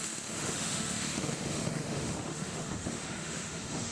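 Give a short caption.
Several racing go-kart engines running as the karts lap the track, a steady drone throughout.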